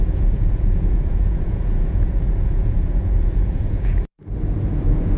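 Road noise inside a moving car's cabin: a steady low rumble of engine and tyres. The sound drops out completely for a moment about three and a half seconds in, then returns.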